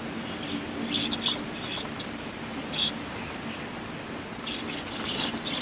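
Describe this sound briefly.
Common starling giving short, scratchy chirps in several bursts, heard through window glass.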